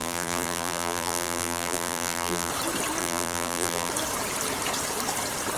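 A small forest stream trickling steadily, with a few soft gurgles as water runs into a plastic Sawyer squeeze-filter pouch held in the current.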